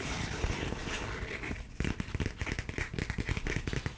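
Paper pages of a small pocket booklet being handled and leafed through: a soft rustle at first, then from about halfway a quick run of crisp crinkling page flicks.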